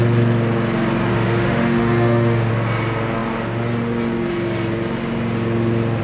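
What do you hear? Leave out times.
Bobcat stand-on commercial mower's engine running steadily while mowing, a continuous even engine hum.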